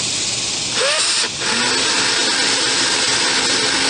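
Ryobi cordless drill/driver driving a screw into a car's rear bumper on a low torque setting: a short burst with a rising whine about a second in, then a steady run as the screw goes in.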